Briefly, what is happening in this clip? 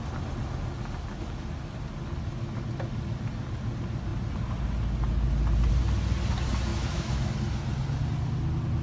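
Steady road and engine rumble heard from inside a moving car.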